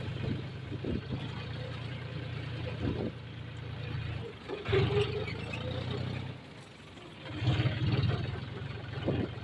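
Tractor engine running as the tractor drives slowly over a rough, narrow dirt track, with knocks and rattles from the bumps. The engine dips briefly twice, around the middle and again near seven seconds in, and picks up louder each time.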